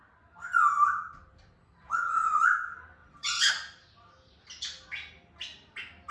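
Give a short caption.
African grey parrot calling: a few bending whistles.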